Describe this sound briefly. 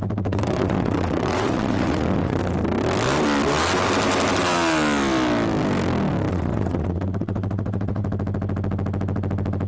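Yamaha R15 V3's 155 cc single-cylinder engine through an SC Project full-system exhaust, idling and being blipped.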